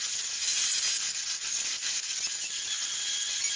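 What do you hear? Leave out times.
Steady high-pitched hiss with almost no low sound beneath it, changing in tone abruptly a few times.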